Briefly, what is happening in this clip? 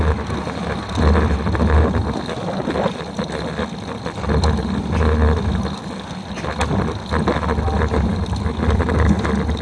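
Wind buffeting the microphone of a camera mounted on a moving bicycle: a low rumble that surges and eases, with scattered small clicks and rattles from the ride.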